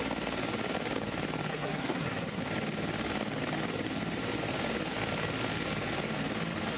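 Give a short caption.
Steady mechanical drone like an engine running, with a faint high whine over it and no change in pitch or level.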